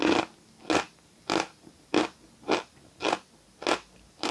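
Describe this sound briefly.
A person bites into a slab of Peschanka chalk and chews it close to the microphone.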